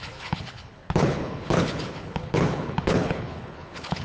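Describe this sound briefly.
Aerial fireworks firing and bursting in a rapid series of sharp bangs.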